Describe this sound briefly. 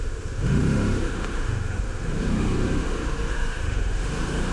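Motorbike riding along.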